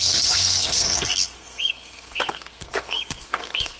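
A loud hissing rush of noise for about the first second and a half, then a bird's short chirps repeating roughly every half second over quiet outdoor ambience, with scattered light clicks.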